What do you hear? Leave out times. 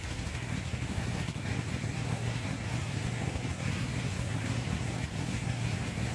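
Band sawmill running and sawing lengthwise through a log: a steady, loud mechanical drone with a hiss of cutting.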